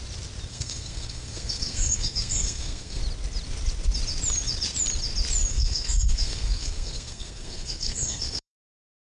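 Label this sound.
songbird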